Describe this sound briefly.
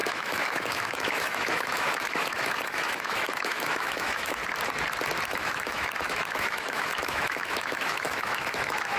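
Audience applauding: dense, even clapping that holds steady without a break.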